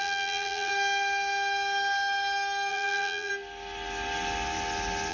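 CNC router spindle whining steadily as its bit mills through a wooden board. About three and a half seconds in, the whine dips briefly and shifts in pitch, and a rougher cutting hiss joins it.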